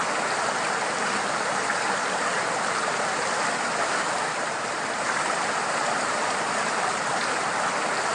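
Three fountain jets shooting up and splashing back into a shallow pool: a steady rush of falling water.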